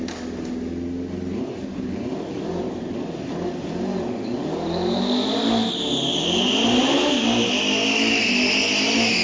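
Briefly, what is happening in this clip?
Kawasaki ZZR600's inline-four engine revving in a stationary burnout.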